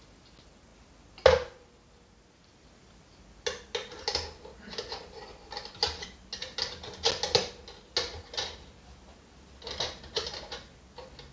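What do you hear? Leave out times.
Wire bun-warming rack of a Gorenje T 1000 E toaster being handled and fitted. A few separate sharp metallic clicks come first.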